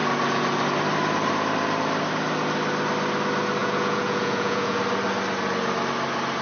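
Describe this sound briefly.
TURBOPELLET pneumatic pellet-loading machine running steadily, its motor-driven blower making an even hum whose pitch shifts a little a few times.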